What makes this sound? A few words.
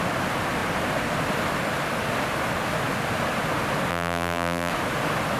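waterfall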